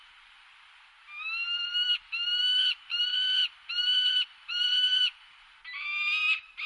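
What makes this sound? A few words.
waterfowl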